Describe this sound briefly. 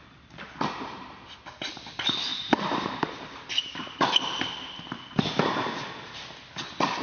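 Tennis rally on an indoor hard court.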